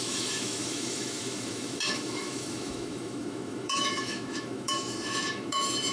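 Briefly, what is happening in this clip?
Metal tongs clinking and scraping against a stainless steel sauté pan as sautéed spinach and tomatoes are lifted out onto a plate: scattered single clinks.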